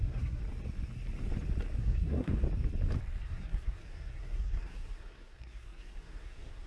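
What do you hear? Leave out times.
Mountain bike riding down a dirt and rock trail: tyres rumbling over the ground, with scattered clicks and rattles from the bike and wind buffeting the microphone.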